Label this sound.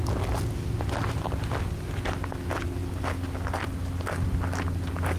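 footsteps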